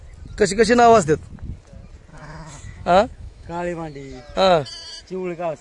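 Sheep and goats in a resting flock bleating, several separate calls: a long quavering bleat about half a second in is the loudest, followed by shorter bleats later on.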